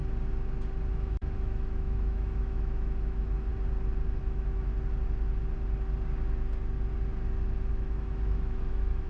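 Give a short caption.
Ride inside a double-decker bus: a steady low engine and road rumble with a constant droning hum, and a few faint knocks and rattles.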